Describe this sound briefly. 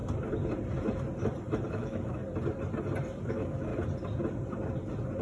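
LG F1289TD direct-drive front-loading washing machine tumbling a load of wet laundry: clothes and water sloshing and knocking in the turning drum, with many small irregular knocks over a low hum.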